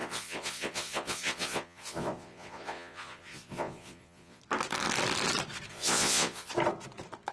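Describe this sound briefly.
A deck of tarot cards being shuffled by hand.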